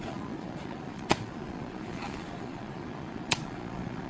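A long-handled digging tool chopping into a mud-and-grass mound, two sharp strikes about two seconds apart, over a steady background hiss.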